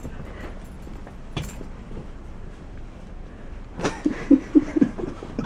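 Stifled giggling: a quick run of short laughs about three and a half seconds in, with a few soft clicks and rustles around it.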